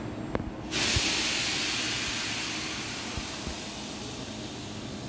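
Compressed air venting from a stopped Seoul Line 1 electric train's pneumatic system: a sudden loud hiss about half a second in that slowly fades away, after a short click.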